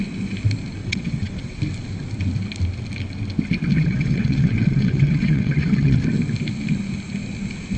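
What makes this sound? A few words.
bubbles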